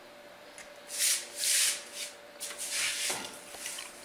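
Handling noise: three short rubbing scrapes, the second the loudest, over a faint steady hum.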